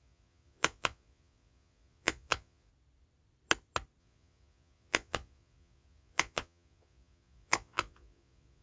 Sound effects > Objects / House appliances
CLOCKMech-Samsung Galaxy Smartphone, CU Plastic Alarm Clock, Button, Clicking Nicholas Judy TDC
A plastic alarm clock button clicking.
alarm, alarm-clock, button, click, clock, Phone-recording, plastic